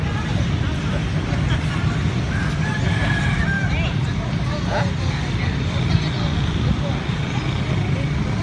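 Outdoor background ambience: a steady low rumble with faint voices of people around.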